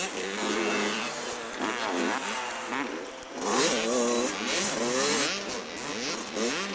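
80cc two-stroke motocross bike engine revving hard, its pitch climbing and dropping back again and again as it runs through the gears over the track's bumps and jumps.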